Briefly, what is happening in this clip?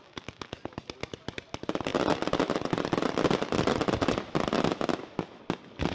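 Fireworks display.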